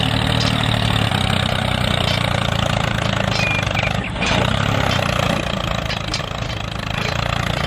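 Engine of a miniature tractor running steadily at an even idle, with a brief dip about four seconds in.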